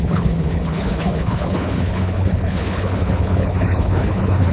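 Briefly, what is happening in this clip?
Diesel engine of a Komatsu PC2000 mining excavator running with a steady, heavy drone as it works, swinging and dumping its bucket into a haul truck.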